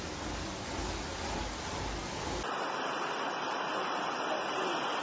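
Rumbling hiss with no clear source that cuts off abruptly about two and a half seconds in. It gives way to a steady rushing of fast-flowing floodwater surging along a street.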